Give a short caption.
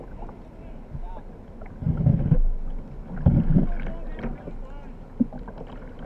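Water splashing and sloshing around a whitewater kayak as it is paddled, with wind on the microphone.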